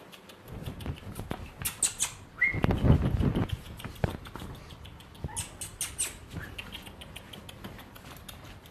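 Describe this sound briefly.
Toy Pomeranian puppy moving about: light scattered ticks and scuffles.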